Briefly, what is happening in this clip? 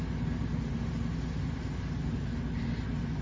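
A large vehicle engine running steadily at idle, a low even rumble, most likely the fire engine driving the pump for the hose lines.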